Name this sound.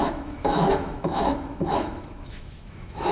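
hand file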